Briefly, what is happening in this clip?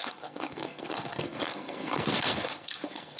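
Close-miked eating of crispy deep-fried pork belly (bagnet): quick, irregular crisp crunches of the crackling skin mixed with chewing.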